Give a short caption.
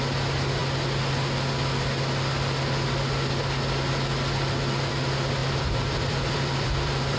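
Steady low machine hum over an even hiss, unchanging throughout.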